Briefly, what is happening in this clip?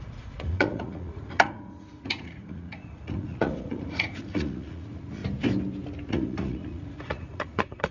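Irregular metallic clanks, clicks and knocks of suspension parts and hand tools being worked while a lower control arm with a new coil spring is raised into a truck's front suspension, over a steady low hum.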